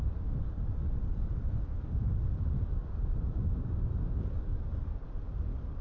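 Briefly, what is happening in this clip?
Steady low wind rumble on the microphone of a moving Honda Supra X 125 motorcycle, with its engine and road noise underneath.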